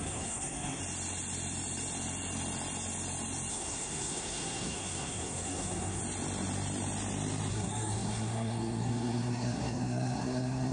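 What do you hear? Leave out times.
AgustaWestland helicopter's turbine engines running at ground idle, a steady high whine over a low hum.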